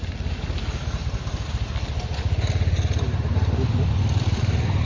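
A small engine running with a low, fast pulse, getting louder about two seconds in.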